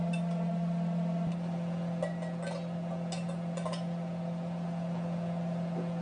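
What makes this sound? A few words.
hum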